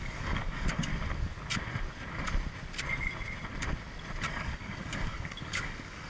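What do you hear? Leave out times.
Cross-country skiing on crusty spring snow.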